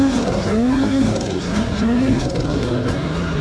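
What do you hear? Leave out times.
Mountain snowmobile engine revving up and easing off over and over under load in deep powder.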